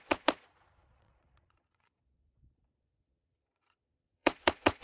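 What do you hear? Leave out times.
Glock 44 .22 LR pistol fired rapidly in two strings of about six shots each.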